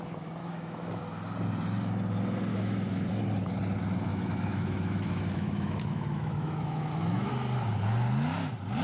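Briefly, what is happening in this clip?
The Raminator monster truck's engine running loud and steady.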